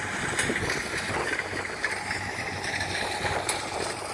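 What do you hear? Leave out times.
Kubota rice combine harvester running steadily as it cuts through the rice, a continuous machine drone.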